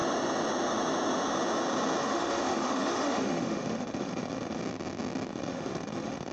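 SN76477 sound chip's noise source putting out a loud, steady hiss of white noise. About halfway in it turns duller and then fades as its low-pass filter is turned down, and it cuts off near the end.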